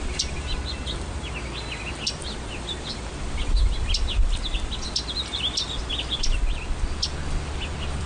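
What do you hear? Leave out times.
Small songbirds chirping: many short, high call notes, busiest in the first two-thirds.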